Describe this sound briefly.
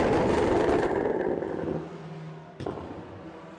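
Race car engines going past on a circuit at night, several cars one after another, the engine pitch rising and falling with throttle and gear changes.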